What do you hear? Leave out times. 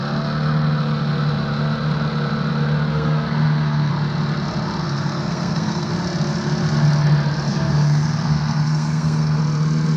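Mercury 7.5 hp two-stroke outboard motor running in a test barrel, its propeller churning the water.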